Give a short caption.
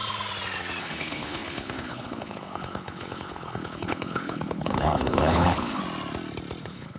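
Stihl FS 560 C-EM brushcutter's two-stroke engine running at full throttle, its pitch dipping several times as the carbide-tipped circular saw blade bites into sapling trunks.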